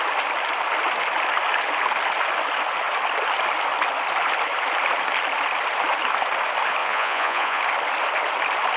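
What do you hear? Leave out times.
Shallow mountain stream rushing over rocks in a steady, even rush of water.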